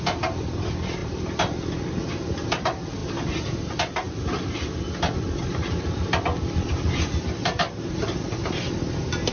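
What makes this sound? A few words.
spatula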